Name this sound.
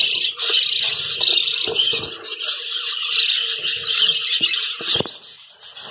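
budgerigar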